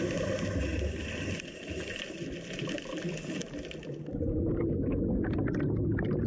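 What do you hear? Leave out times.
Underwater rumble of moving water heard through a camera housing, dense and low, coming in long swells.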